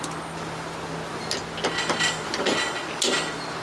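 Scattered sharp metallic clicks and clinks from a single-stage reloading press and its bullet point starter die being adjusted and worked by hand, the loudest about two and a half seconds in. A faint low steady hum sits under the first half.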